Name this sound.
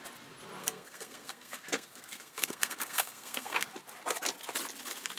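packaging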